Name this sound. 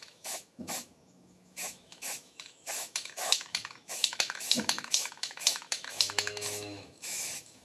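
spray can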